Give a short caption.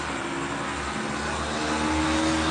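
A car passing on the street.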